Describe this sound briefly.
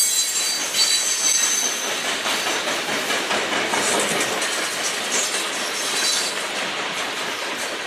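Freight cars of a mixed freight train rolling past, with a steady rumble and rattle of steel wheels on the rails.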